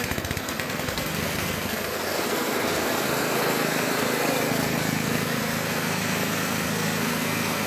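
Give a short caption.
The Toro 521 snowblower's 5 hp Tecumseh engine catches at once and runs steadily.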